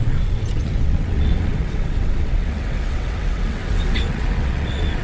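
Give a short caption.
Steady low rumble of a car's engine and tyres as it is driven, heard from inside the cabin.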